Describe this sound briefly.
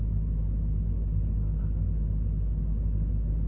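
Diesel engine of a Komatsu PC210 excavator running steadily, heard from inside the operator's cab as an even low rumble.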